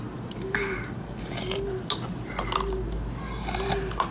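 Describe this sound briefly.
A plastic syringe being handled and refilled from a plastic cup for nasal irrigation: small clicks and rustles.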